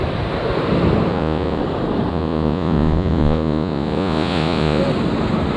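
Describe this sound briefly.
Ocean surf washing against the rocks, with wind buffeting the microphone.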